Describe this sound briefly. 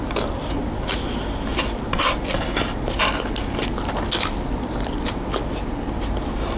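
Close-miked eating: a person biting, crunching and chewing food in irregular crisp crackles and mouth sounds.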